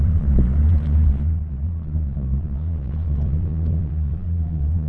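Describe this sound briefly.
A loud, steady low rumble that pulses evenly.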